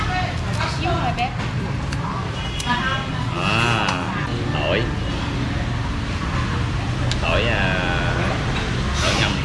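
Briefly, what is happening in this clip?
Indistinct voices of people talking nearby over a steady low rumble of street traffic.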